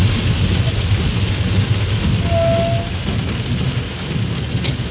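Torrential rain drumming on a car's roof and windshield, heard from inside the cabin as a steady, low rush.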